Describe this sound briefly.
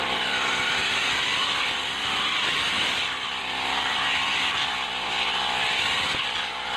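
Backpack brush cutter's engine running at cutting speed while its spinning head slashes through thick weeds and grass. The engine note holds steady under a hiss of shredded vegetation that swells and fades with each sweep.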